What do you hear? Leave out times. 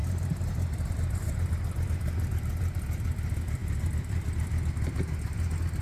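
Classic car engine idling with a steady, deep low rumble.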